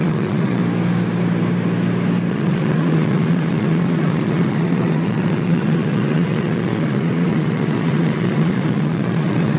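Steady, loud engine drone of a sightseeing aircraft, heard from inside the cabin, with a strong constant low hum.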